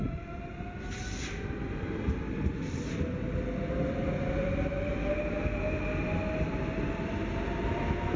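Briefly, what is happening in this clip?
CFL class 2200 double-deck electric multiple unit pulling away, its traction motors giving a whine that rises steadily in pitch as it gathers speed, over a low wheel rumble.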